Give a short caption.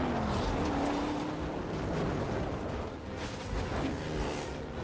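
Film-soundtrack car chase.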